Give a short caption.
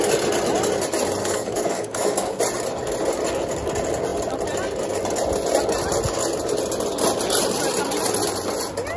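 Small wagon's wheels rolling over brick pavers and concrete sidewalk as it is pulled along by its handle, a continuous, fairly loud rolling noise.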